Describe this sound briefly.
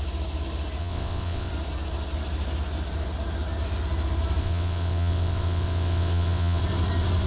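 Approaching diesel freight locomotive of a CSX autorack train: a low engine hum that grows steadily louder as it nears.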